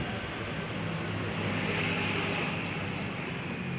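A passing vehicle: a steady engine-and-road noise that swells to its loudest about halfway through and then fades.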